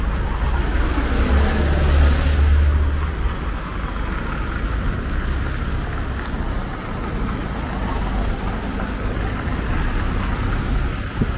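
City street traffic: a steady low rumble of passing cars, with one vehicle going by about one and a half seconds in, its sound swelling and falling in pitch.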